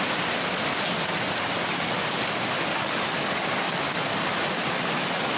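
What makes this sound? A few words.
rain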